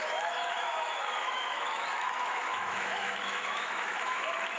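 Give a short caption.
Audience and choir applauding steadily, with voices calling out over the clapping.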